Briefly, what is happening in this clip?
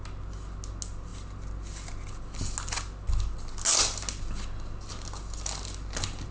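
Trading-card packaging being torn open and handled: a run of crinkling and small clicks.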